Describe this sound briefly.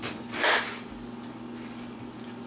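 Kitchen knife cutting through a peeled pineapple and knocking on a wooden cutting board: scattered single knocks.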